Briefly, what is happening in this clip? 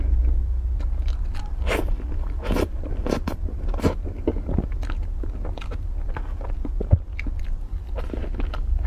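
Close-miked eating of whipped-cream cake.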